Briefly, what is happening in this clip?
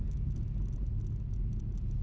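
Honda ADV160 scooter's single-cylinder engine running steadily while riding, heard as an even low rumble.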